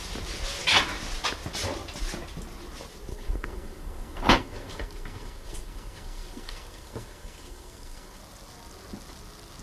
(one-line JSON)
{"title": "Saint-Nazaire, France - Ambiance à l'Atelier (OMJ)", "date": "2015-10-27 15:40:00", "description": "Clément, Etan, Juliette, Shanonn, Blandine et Stéphane vous invitent à découvrir l'ambiance conviviale qui règne à l'Atelier de l'Office municipal de la Jeunesse.", "latitude": "47.29", "longitude": "-2.26", "altitude": "22", "timezone": "Europe/Paris"}